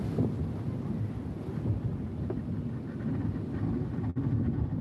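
Wind rumbling on the microphone over the wash of surf around a small open fishing boat pushing out through breaking waves, with a momentary dropout about four seconds in.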